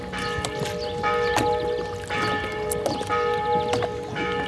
Lake of Piediluco, Umbria, Lapping and Bells
lapping, bells and fishing boat